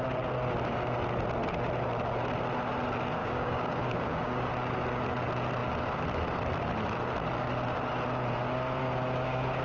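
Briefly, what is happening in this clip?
Vintage rear-engine racing kart engines running hard at high revs, heard on board at close range. The engine pitch climbs gradually along the straights and drops sharply several times as the karts brake for corners, over a steadier engine tone from the karts running alongside.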